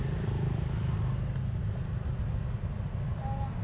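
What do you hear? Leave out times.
Street traffic of motorbikes and cars passing on a city road: a steady low rumble.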